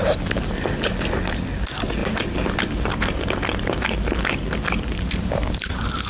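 Close-miked crunching and chewing of a crispy breaded spicy fried chicken wing, with one sharp crunching bite about one and a half seconds in and another near the end.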